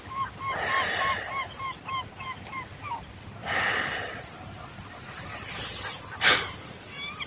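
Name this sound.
bird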